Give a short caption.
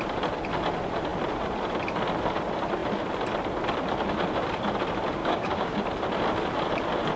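Heavy rain falling on window glass: a steady, dense spatter of drops.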